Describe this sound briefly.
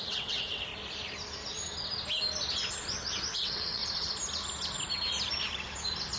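Small songbirds singing and calling, with repeated rapid trills and short chirps, over a faint steady low hum.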